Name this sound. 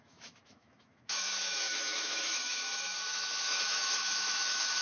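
vacuum cleaner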